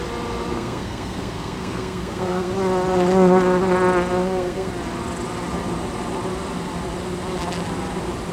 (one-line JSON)
{"title": "Utena, Lithuania, bees in thymes", "date": "2019-07-30 14:50:00", "description": "polination: bees in thymes", "latitude": "55.49", "longitude": "25.72", "altitude": "178", "timezone": "Europe/Vilnius"}